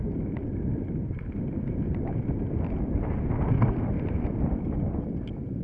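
Mountain bike riding over a rough dirt trail: a steady rumble of tyres and wind on the microphone, with scattered rattling clicks from the bike jolting over the ground.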